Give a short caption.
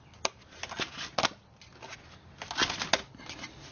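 Thin aluminum sheet being bent and snapped by gloved hands into small tags, a few at a time: a run of irregular sharp snaps and clicks, with small metal pieces clicking onto the wooden bench.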